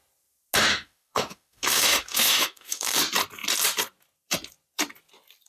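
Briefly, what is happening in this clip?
Puffy slime squeezed and folded by hand, trapped air pockets popping with sharp crackling clicks.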